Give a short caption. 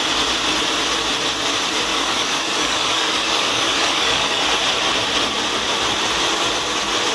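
Steady rush of engine and airflow noise inside the cockpit of an A-10 Thunderbolt II in flight, from its twin General Electric TF34 turbofans, with a high whine over it.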